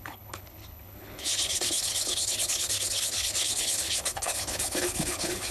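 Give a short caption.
Aerosol spray-paint can spraying in many short hisses.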